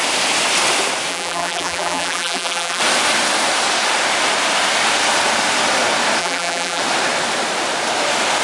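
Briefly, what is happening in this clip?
Ocean surf breaking and washing up a sandy beach.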